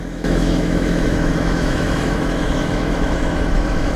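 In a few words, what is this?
vehicle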